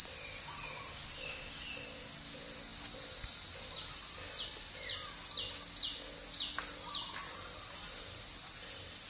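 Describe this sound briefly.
A steady, high-pitched insect chorus drones without a break.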